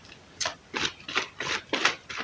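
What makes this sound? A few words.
playing cards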